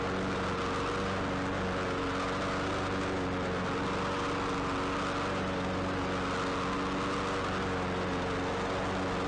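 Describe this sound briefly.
Poulan gas walk-behind lawn mower engine running at a steady speed while cutting grass, loud and close to the microphone.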